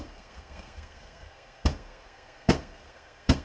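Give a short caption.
A hand tool with a rounded head worked over yellow powder on a glass slab.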